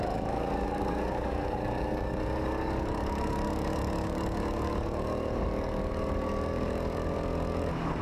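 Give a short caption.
Go-kart engine under the onboard camera, running hard and pulling through the laps.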